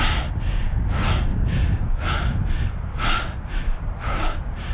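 A runner panting hard, out of breath right after finishing a 5K run: heavy in-and-out breaths about two a second, a stronger one roughly every second.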